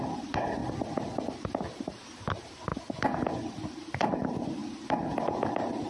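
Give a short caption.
Red fox with its nose pressed into a gap at the base of a wire fence, making soft, irregular snuffling and rustling noises broken by sharp clicks.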